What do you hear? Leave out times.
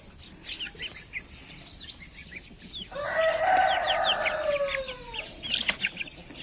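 A flock of young chicks and goslings peeping constantly in short, high chirps.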